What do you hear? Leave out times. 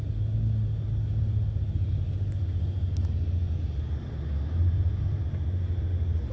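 Steady low rumble of a bus on the move, heard from inside the cabin, with faint indistinct voices beneath it.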